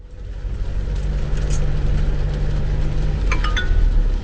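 Car on the move: a steady, low rumble of road and engine noise, with a couple of light clinks about three and a half seconds in.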